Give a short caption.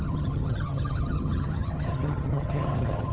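Steady wind buffeting the microphone over a boat's engine running and sea water sloshing.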